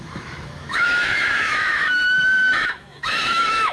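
A person screaming on stage: two long, high-pitched screams, the first rising slightly partway through and the second falling away at its end.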